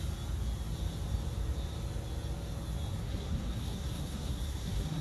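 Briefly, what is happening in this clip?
Steady running noise of a pressure washer cleaning a water tower: a constant low rumble with hiss on top.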